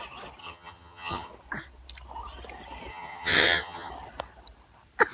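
Wet mud squelching and small splashes as hands dig in a muddy puddle, with a few louder bursts, the loudest about three and a half seconds in and two more near the end.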